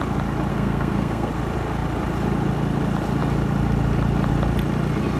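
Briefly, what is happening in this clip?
Small motorbike engine running steadily under way, with a faint road and wind hiss over it.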